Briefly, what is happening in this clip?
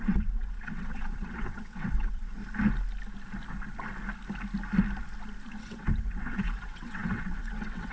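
Water rushing and slapping against the hull of a small Sabot sailing dinghy moving fast through choppy water, rising and falling irregularly, with wind rumbling on the microphone.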